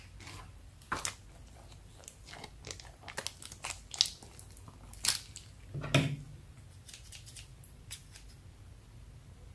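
Thin plastic bag filled with slime crinkling and clicking in irregular sharp crackles as it is handled, with scissors at the bag's corner near the end.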